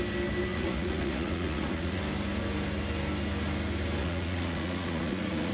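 Siemens Siwamat IQ 716 front-loading washing machine running with its drum spinning at speed: a steady motor hum.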